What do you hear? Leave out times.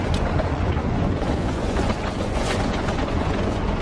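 Chestnuts being poured from a wooden bucket clatter into a large iron wok of hot roasting sand, as scattered sharp clicks. A steady low rumble of street noise runs underneath.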